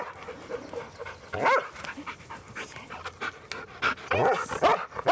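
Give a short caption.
A dog barking in short, sharp barks, about five of them spaced unevenly, as it sits begging up at its owner.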